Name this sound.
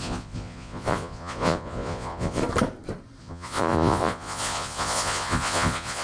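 packaging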